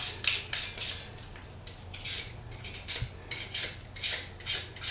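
Flat vegetable peeler shaving thin slices off a raw fennel bulb: a run of short, crisp scraping strokes, two or three a second, with a brief lull about one and a half seconds in.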